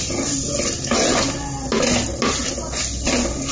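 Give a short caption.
Squid masala sizzling as it dry-fries in a clay pot, stirred and scraped with a spatula, with several sharp knocks of the spatula against the pot. The cooking liquid has boiled off and the squid is frying without added oil.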